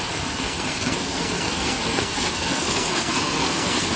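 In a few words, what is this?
ambient noise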